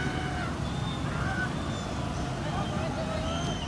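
Amusement-park crowd ambience: scattered distant voices and brief calls over a steady low rumble.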